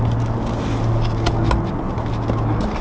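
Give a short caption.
Scattered light knocks and clicks from trimming and handling a template.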